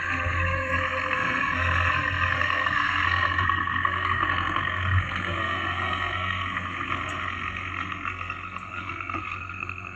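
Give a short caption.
Belarus tractor's diesel engine running steadily under load as it pulls a laser land leveler over dry soil.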